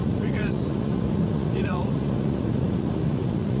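Steady, loud cabin drone of an Audi S3 8P at about 270 km/h: wind, tyre roar and the turbocharged four-cylinder engine blended into a constant rumble, with no gear change or rev change.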